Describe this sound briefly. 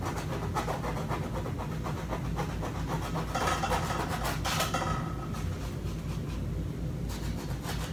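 Stiff bristle brush scrubbing nearly dry acrylic paint onto a canvas in short strokes.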